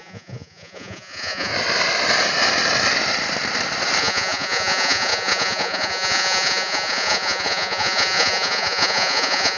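Firework fountain catches about a second in, then sprays sparks with a steady, loud hiss.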